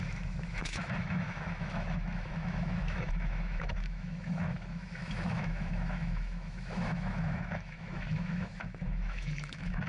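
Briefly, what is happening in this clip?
Surf water rushing and splashing over a surfboard, picked up close by a board-mounted camera.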